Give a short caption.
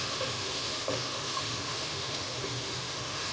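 Mutton pieces sizzling in hot oil with fried onions and ginger-garlic paste, stirred with a steel spoon. The spoon gives a few short scrapes and knocks against the pot.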